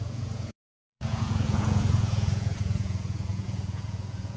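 A steady low engine hum with hiss over it. It drops out completely for about half a second near the start, then comes back a little louder.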